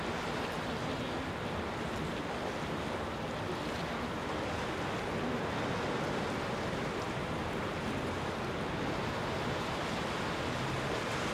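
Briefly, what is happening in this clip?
Sea surf washing steadily against a rocky shore, with wind.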